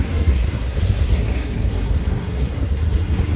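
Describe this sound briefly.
CN double-stack container train's well cars rolling past close by: a steady, loud rumble of steel wheels on rail that holds without a break.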